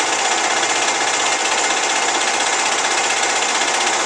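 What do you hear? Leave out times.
Home-movie film projector running: the steady, even clatter of its film-advance mechanism.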